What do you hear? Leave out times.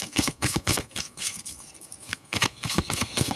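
A deck of oracle cards being shuffled by hand, made up of many quick snaps and rustles of card stock, with two brief pauses in the shuffling.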